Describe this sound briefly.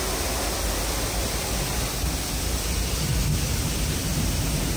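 WashTec SoftCare2Pro rollover car wash spraying water or cleaning liquid onto the car: a steady, even hiss like heavy rain.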